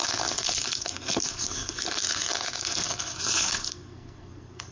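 Foil trading-card pack wrapper being torn open and crinkled by hand, a dense crackling that stops about four seconds in. A single faint click follows near the end.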